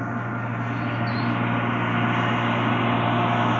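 Farm tractor with a tank sprayer running across a field, a steady engine hum that grows gradually louder.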